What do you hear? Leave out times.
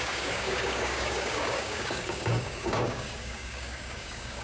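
Cooked noodles being rinsed in a plastic colander under a running tap: water pouring and splashing into a basin, with scattered clicks and knocks from the wire strainer and colander.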